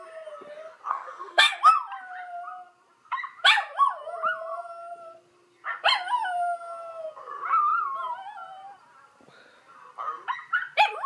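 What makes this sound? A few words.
dog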